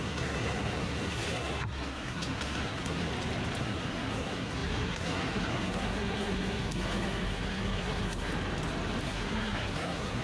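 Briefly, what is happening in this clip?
Thaco Forland truck's diesel engine running steadily as the truck crawls over cut acacia branches, with twigs and leaves crackling and snapping under its tyres.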